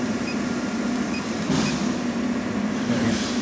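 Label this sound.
machine hum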